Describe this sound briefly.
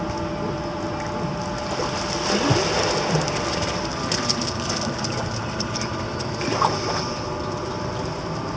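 Steady machine hum holding several fixed tones.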